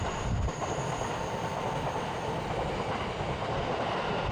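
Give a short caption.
A train on the Hokuriku Main Line passing close by, its wheels clattering over the rail joints.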